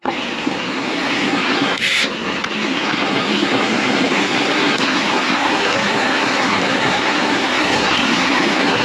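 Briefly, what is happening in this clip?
A stream running, a steady rush of water.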